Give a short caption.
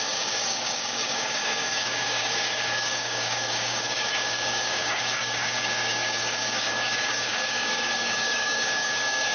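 Pet grooming dryer blowing steadily: a constant rush of air with a steady high whine.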